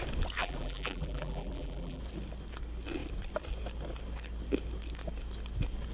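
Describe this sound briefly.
Close-up crunching and chewing of crispy fried potato sticks.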